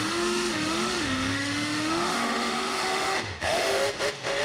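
Mud truck engine revving hard, its pitch dipping and climbing, then rising steadily for about a second before breaking into a few quick throttle blips near the end.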